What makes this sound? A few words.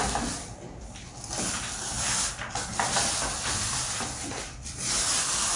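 paint roller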